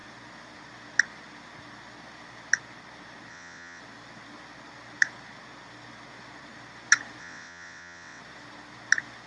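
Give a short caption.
Computer mouse clicking.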